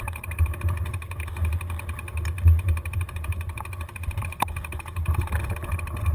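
Wind buffeting and rumble on a mountain bike's handlebar-mounted camera as the bike is pushed through soft sand, with a single sharp click about two-thirds of the way through.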